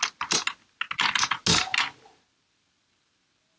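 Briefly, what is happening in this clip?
Keystrokes on a computer keyboard.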